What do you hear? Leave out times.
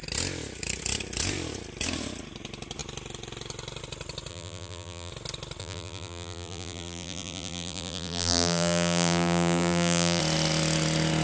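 Stihl KM 131 R KombiMotor four-stroke (4-MIX) engine driving a power scythe attachment, running at full throttle.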